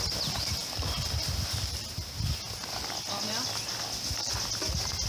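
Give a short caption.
Saddled horses shifting and stepping on grass while riders dismount, with scattered soft knocks and clicks of hooves and tack. A faint steady high-pitched whine sits underneath.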